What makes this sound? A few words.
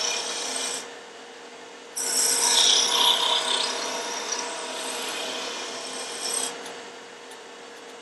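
wood lathe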